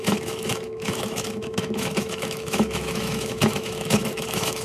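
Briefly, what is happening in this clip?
A knife chopping on a cutting board.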